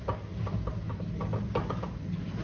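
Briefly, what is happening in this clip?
Light metal clicks and clinks of a brass lever-type idiyappam press being worked and small utensils handled, scattered irregularly over a steady low hum.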